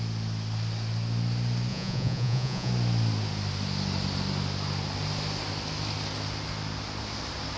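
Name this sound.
car engine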